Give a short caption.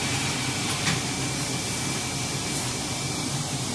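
JBJ-3 quilt coiling machine at work: a low electric hum.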